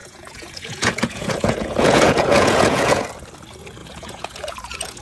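Water splashing and sloshing as a hand rummages in a shallow paddling pool, with a louder stretch of splashing about two seconds in, then quieter splashing.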